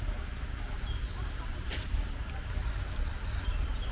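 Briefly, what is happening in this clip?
Kayak gliding on calm water over a steady low rumble.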